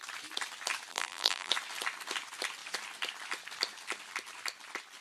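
Audience applauding, a dense patter of hand claps that thins out near the end.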